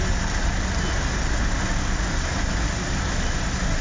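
Steady low rumble of outdoor background noise, with no distinct pecking or bird calls standing out.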